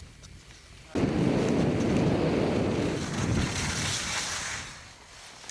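Wind buffeting a camcorder microphone: a loud rumble that starts suddenly about half a second in and dies away about four seconds later, followed by a few sharp clicks.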